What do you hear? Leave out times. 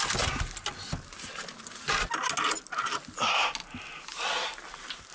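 Knocks and thunks of a cabin door being worked open and shut, with clatter and rustling of someone moving about in a small room.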